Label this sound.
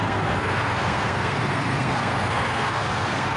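ambience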